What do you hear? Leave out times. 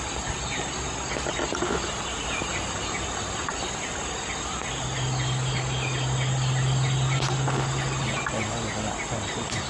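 Steady high-pitched drone of insects chirring, with scattered faint clicks.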